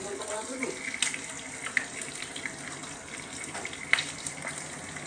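Tinapa (smoked fish) frying in oil in a pan: a steady sizzling hiss broken by a few sharp pops and clicks, the loudest about four seconds in.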